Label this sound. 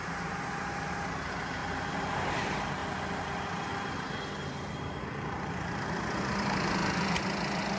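tractor engine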